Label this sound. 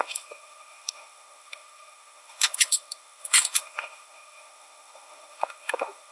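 soldering tools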